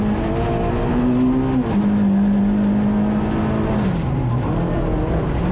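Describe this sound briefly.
Skoda Fabia R2 rally car engine heard from inside the cabin, running hard at high revs on a gravel stage. Its pitch holds high.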